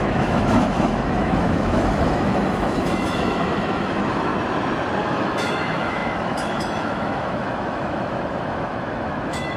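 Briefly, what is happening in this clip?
DART light-rail train passing close by on street track.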